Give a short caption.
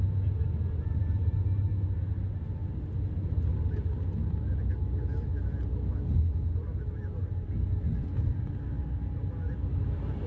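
Steady low road rumble of a vehicle travelling at highway speed, heard from inside the cabin: engine and tyre noise through the window glass.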